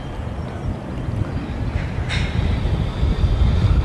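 Uneven low vehicle rumble outdoors that swells toward the end, with a short hiss about two and a half seconds in.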